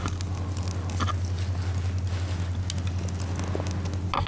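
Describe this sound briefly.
A knife cutting and pulling apart roast chicken on a wooden chopping board.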